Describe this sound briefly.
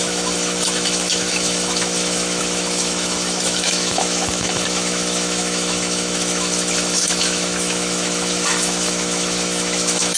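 Live snail shells being cracked with a small hammer on a stone slab, heard as scattered sharp clicks and knocks as the shells are tapped and clink together.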